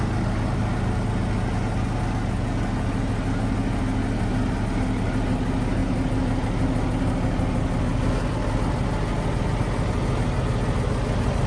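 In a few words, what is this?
truck engine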